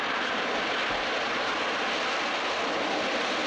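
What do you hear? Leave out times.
Antonov An-124's Progress D-18T turbofan engines running: a loud, steady, even noise with a faint steady whine through it.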